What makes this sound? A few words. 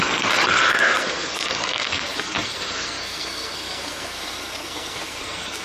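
rustling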